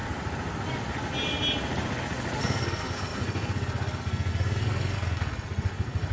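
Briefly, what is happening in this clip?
Small engine of a CNG auto-rickshaw running with a rapid low throb as the three-wheeler approaches.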